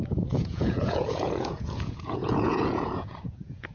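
Kangal shepherd dogs growling as they play-fight: two long, rough growls, the second louder, then dying away near the end.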